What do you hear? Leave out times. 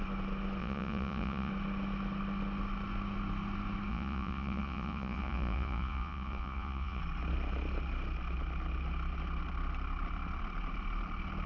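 Briggs & Stratton 206 single-cylinder four-stroke kart engine at racing speed, heard from on board the kart, with its note slowly climbing.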